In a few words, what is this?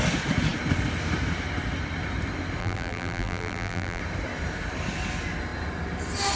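passenger train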